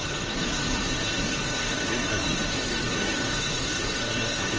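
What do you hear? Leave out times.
Steady electrical hum with a thin high whine over room tone, with a few faint small ticks.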